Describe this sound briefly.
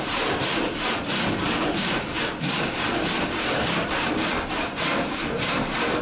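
Hand saw cutting wood in steady back-and-forth strokes, its blade held flat against a plywood boat hull to trim the wood flush.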